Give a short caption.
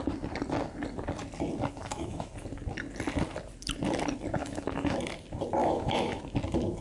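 A person chewing and crunching food close to a clip-on microphone: irregular crunches and wet mouth sounds, with a few louder bites.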